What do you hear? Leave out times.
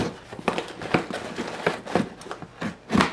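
Cardboard shipping box being cut open by hand and its flaps pulled back: irregular crackling, rustling and sharp clicks of packing tape and cardboard.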